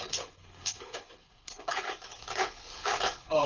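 Two Beyblade Burst spinning tops, Judgement Joker and Auric Alchem, spinning in a plastic stadium and colliding with repeated sharp clacks and rattles at irregular intervals.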